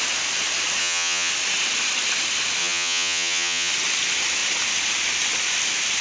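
Waterfall water spilling over concrete weir steps and splashing into a pool: a steady, hissy rush of falling water.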